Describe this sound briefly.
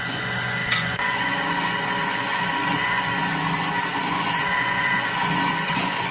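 Turning tool cutting a large block of wood spinning on a wood lathe: a continuous rasping scrape as shavings tear off, swelling and dipping as the tool bites.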